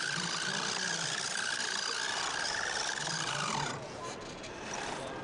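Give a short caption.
Radio-controlled model car driving.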